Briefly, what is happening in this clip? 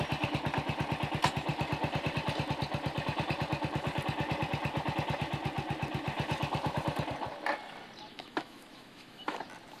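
Motorcycle engine running steadily with an even pulsing beat.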